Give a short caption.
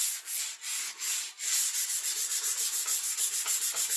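220-grit wet-and-dry sandpaper rubbed by hand over a painted plastic car trim piece, scuffing the old paint to ready it for primer.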